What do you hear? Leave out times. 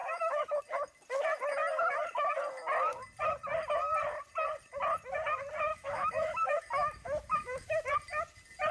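A pack of beagles baying and yelping together, many overlapping calls with no break, as the hounds run a rabbit's trail.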